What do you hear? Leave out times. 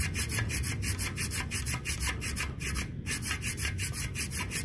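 A long twisted-wire gallery brush scrubbing inside the oil passages of a cast-iron Willys L134 engine block, loosening dirt from the galleries. It starts as irregular scratching.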